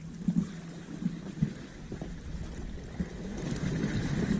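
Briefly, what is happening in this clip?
Wind buffeting the microphone, gusting and easing, with small waves washing against the rocks at the water's edge and a few short louder splashes or knocks.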